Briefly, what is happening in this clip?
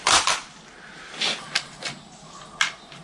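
Electrical cable being worked through conduit by hand.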